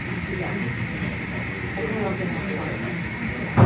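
Restaurant room tone with a faint murmur of voices and a steady faint hum, broken by a single dull thump near the end.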